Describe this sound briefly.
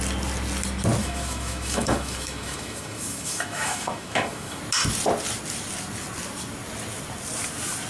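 Wooden rolling pin rolling and knocking on a wooden chakla board as a masala paratha is rolled out: irregular light clicks and knocks.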